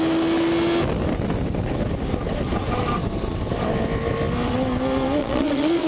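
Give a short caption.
Reynard Inverter's motorcycle-derived four-cylinder engine at full throttle, heard from the open cockpit: the pitch climbs through each gear and drops sharply at each quick upshift.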